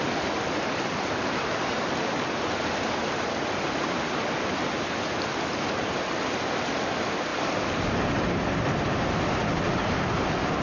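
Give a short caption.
Fast river water rushing over rocks and rapids.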